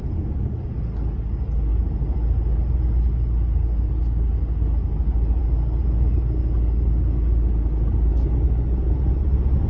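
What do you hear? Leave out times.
Mercedes-Benz Actros truck heard from inside its cab, with a steady low engine rumble as it rolls slowly in traffic.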